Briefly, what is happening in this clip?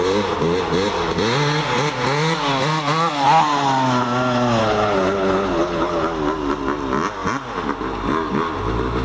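1996 Suzuki RM250 two-stroke single-cylinder motocross bike with an aftermarket FMF exhaust pipe, being ridden hard. The engine revs rise and fall repeatedly as it accelerates and shifts.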